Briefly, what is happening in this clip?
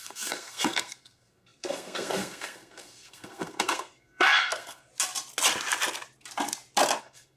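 Foil wrappers of hockey card packs crinkling and tearing as they are opened by hand, in irregular bursts, with a few sharp knocks from handling the metal card tin.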